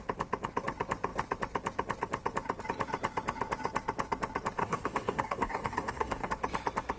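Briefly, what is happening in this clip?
Bing toy steam engine running steadily under steam: a rapid, even beat of short clicks from its cylinders and moving parts.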